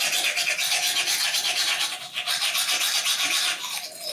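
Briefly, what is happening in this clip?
Teeth being brushed with a manual toothbrush.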